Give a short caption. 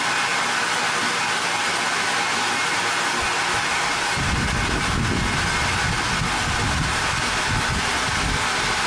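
Electric machinery in a vermicompost pelleting setup running steadily, an even whirring hiss with a faint high hum, while worm castings are fed into its hopper.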